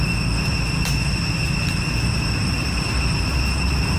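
Steady high-pitched insect drone, with a faint low rumble underneath and a single sharp click about a second in.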